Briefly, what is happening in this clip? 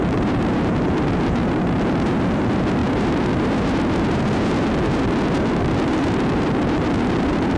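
Trail motorcycle engine running steadily at cruising speed on the road, with wind rushing over the microphone.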